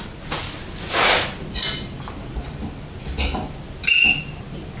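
Kitchen utensils and crockery clinking lightly as a serving dish is handled, with a small clink about two seconds in and a louder, ringing clink about four seconds in. A soft rush of breath or movement comes about a second in.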